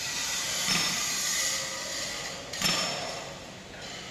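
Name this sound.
hammer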